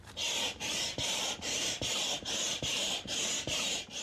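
Advanced Elements Double Action Hand Pump inflating an inflatable kayak's main chamber: a loud rush of air with each pump stroke, about nine strokes at a little over two a second, starting about half a second in.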